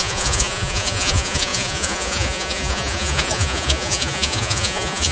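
Water running from an open tap and splashing onto rock: a steady hiss with scattered tiny crackles, over a low, uneven rumble.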